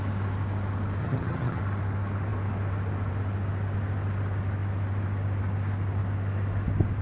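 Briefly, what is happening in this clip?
Steady low drone of a ship's engine under way.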